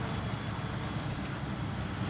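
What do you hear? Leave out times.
Diesel engines of tractors and silage machinery running steadily, an even engine sound with no revving or break.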